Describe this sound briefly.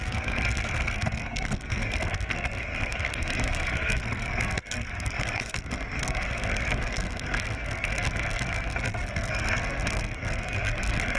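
Dog sled gliding fast over a packed snow trail: a steady rushing noise from the runners and the ride, with heavy wind rumble on the microphone and a few brief knocks from bumps in the trail.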